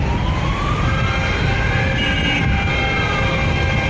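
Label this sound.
siren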